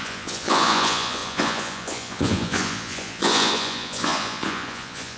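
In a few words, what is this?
tennis ball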